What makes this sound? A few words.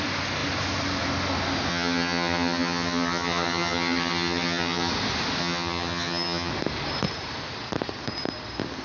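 road traffic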